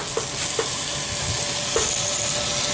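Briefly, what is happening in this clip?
Beef short ribs sizzling on a gas grill: a steady hiss with frequent crackles and pops of fat.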